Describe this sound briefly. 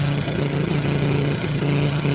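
Old step-through motorbike being kick-started.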